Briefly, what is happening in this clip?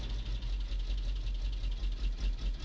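1970 Ford F-250's 360 cubic-inch V8 cold-started: a few clicks as the accelerator pedal is pumped.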